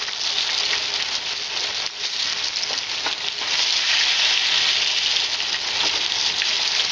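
Breaded beef cutlets sizzling steadily as they shallow-fry in oil that is now hot enough for flash-frying, with a few light clicks of metal tongs against the pan.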